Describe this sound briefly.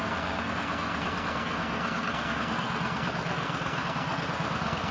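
2014 Yamaha Stryker's 1304 cc air-cooled V-twin, fitted with Vance & Hines aftermarket pipes.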